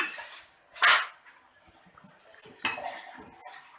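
Metal jigger and cocktail shaker tins clinking as orange juice is measured and tipped in: one sharp metallic clink about a second in, then a few lighter knocks and clatter near the end.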